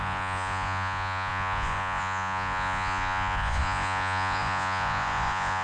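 Outdoor woodland background: a steady hiss with faint, high bird chirps scattered through it, and a low rumble that comes in about halfway through.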